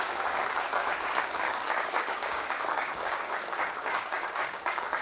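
Audience applauding, a dense patter of many hands clapping that thins out to scattered claps near the end.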